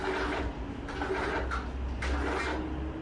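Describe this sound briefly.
Combi (zebra) roller blind being worked by hand at its side chain.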